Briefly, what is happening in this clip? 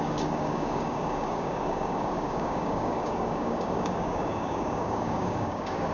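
Steady rumble and low hum inside a moving aerial tram cabin.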